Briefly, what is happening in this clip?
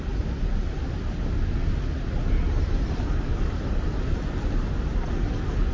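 Outdoor city ambience: a steady low rumble with no distinct events.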